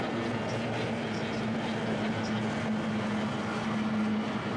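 Kyotei racing boats' two-stroke outboard motors running at full speed around the course, a steady, continuous engine drone with a constant low tone.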